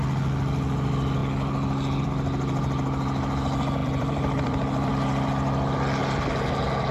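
Light two-blade helicopter lifting off and flying away: a loud, steady drone of engine and rotors.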